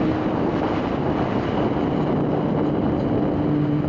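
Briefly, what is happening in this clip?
RC airplane's motor and propeller droning in flight, heard from on board.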